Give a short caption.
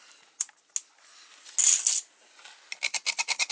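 A screwdriver scraping and picking crusted rust and debris off an antique cast-iron clothes iron, in irregular scratches and clicks.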